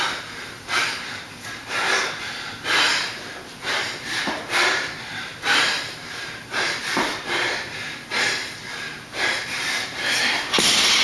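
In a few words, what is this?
breathing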